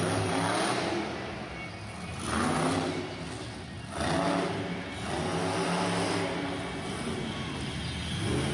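Monster truck's supercharged V8 engine revving in repeated surges, its pitch climbing and dropping several times as the truck drives and turns on the arena dirt.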